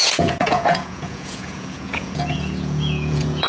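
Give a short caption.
Metal clinking and clanking of tools and suspension parts being handled.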